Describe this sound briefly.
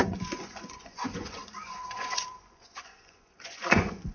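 Car doors being opened and shut as people climb out of an SUV: latch clicks and handling knocks.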